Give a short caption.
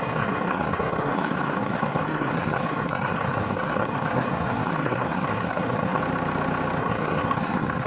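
Massey Ferguson 275 tractor's four-cylinder diesel engine running steadily after a long cold start.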